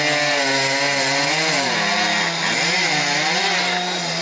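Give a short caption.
Two-stroke chainsaw running at high revs.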